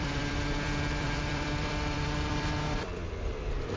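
Aprilia RS 125 two-stroke single running at steady high revs under load, with wind rush over the microphone. About three seconds in, the throttle is rolled off: the engine note and the wind drop suddenly, and the engine falls to a low, soft running note as the bike slows.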